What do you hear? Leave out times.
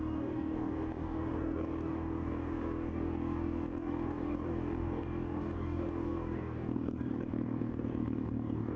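Suzuki DR-Z400 supermoto's single-cylinder engine running at a steady road speed, its note shifting slightly a few times.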